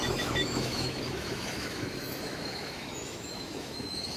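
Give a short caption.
A long rake of BCNA covered freight wagons rolling past. The wheels squeal with a high-pitched whine that comes and goes.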